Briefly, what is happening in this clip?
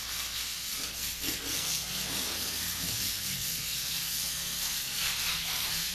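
Sandpaper rubbed by hand over walls: a continuous scratchy hiss of overlapping sanding strokes.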